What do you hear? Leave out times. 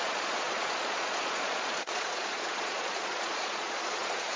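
Steady rush of a shallow, rocky river's current running over and between boulders.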